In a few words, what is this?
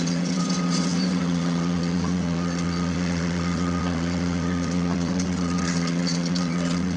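excavator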